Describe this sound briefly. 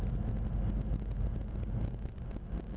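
A steady low rumble with a faint hum, holding an even level throughout.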